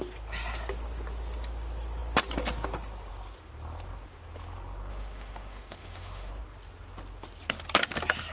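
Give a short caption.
A steady high-pitched insect drone, with scattered sharp knocks and clacks of dry firewood sticks being handled and laid for a small fire.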